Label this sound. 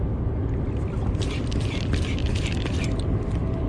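wind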